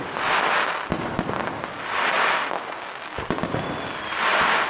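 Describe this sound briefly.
A starmine fireworks barrage: many sharp bangs of launches and bursting shells in quick succession.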